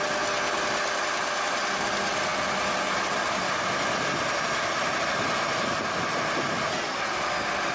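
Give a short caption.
Volvo G730 VHP motor grader's diesel engine idling steadily.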